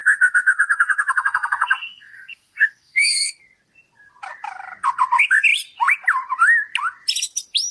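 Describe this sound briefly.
White-rumped shama singing loudly: a varied run of whistled phrases, fast trills and rising and falling notes, broken by short pauses.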